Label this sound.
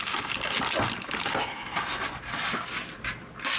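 plastic bag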